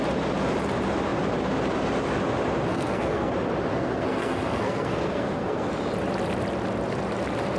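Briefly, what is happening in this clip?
Speedboats running fast through rough water: a steady rush of hull spray and waves mixed with outboard engine noise.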